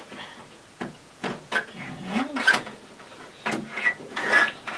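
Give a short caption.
Plastic case top of a TRS-80 Model 4 scraping and knocking against its base as it is slid forward into place: a string of short rubs and clicks.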